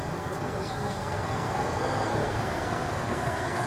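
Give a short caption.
Steady outdoor background noise, an even rumble like distant traffic, with a few faint, short, high chirps.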